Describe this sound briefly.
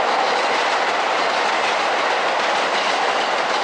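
Electric train running past on the station tracks, its wheels clicking over rail joints.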